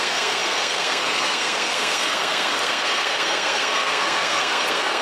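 Airbus A380's four Rolls-Royce Trent 900 turbofan engines at takeoff thrust during the takeoff roll: a steady rush of jet noise that grows slightly louder as the aircraft gathers speed.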